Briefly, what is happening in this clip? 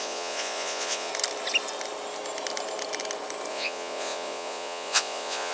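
Scattered light clicks and taps of hand tools and parts being handled during a spark plug change, irregular and spaced out, over a faint steady hum.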